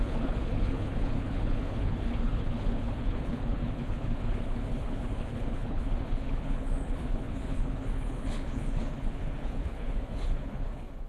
Diesel shunter passing by. Kazansky Railway Station. Moscow, 8 October 2021. Around 7.30 PM
Diesel shunter passing by. Kazansky Railway Station. Moscow, 8 October 2021
train, rail, trains, shunter, rail-road, railroad, binaural